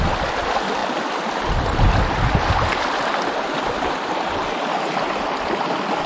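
Shallow mountain stream rushing and splashing over rocks in small rapids, a steady rush of water, with brief low rumbles on the microphone near the start and again about one and a half to two and a half seconds in.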